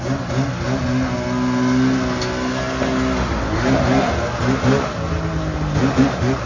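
Snowmobile engine revving in short repeated blips, with a steadier held rev in the middle, as the sled is driven up a ramp into an enclosed trailer.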